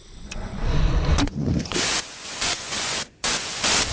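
A camera's audio breaking up: a low handling rumble with a few clicks gives way, about two seconds in, to loud hissing static that cuts out briefly and comes back, the sound of the camera being damaged as it falls.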